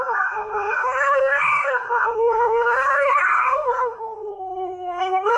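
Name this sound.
dog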